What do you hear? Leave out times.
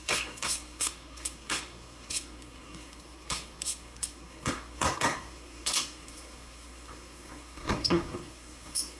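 A utensil clinking and scraping against a stainless steel frying pan as sauce is stirred.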